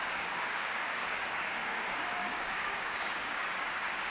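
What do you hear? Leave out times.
Concert-hall audience applauding after an orchestral performance.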